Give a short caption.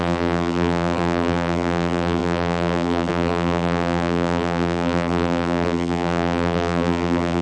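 Steady white noise for sleep: a constant, even hiss that never changes, its weight in the low and middle range rather than the treble, like pink noise.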